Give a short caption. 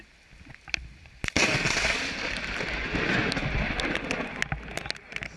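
Lightning striking very close by.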